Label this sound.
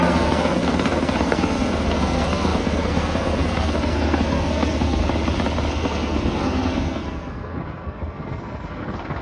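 helicopter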